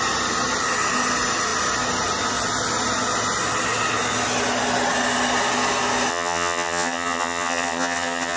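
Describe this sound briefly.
Hair dryer running, blowing wet acrylic paint outward across a canvas for a bloom.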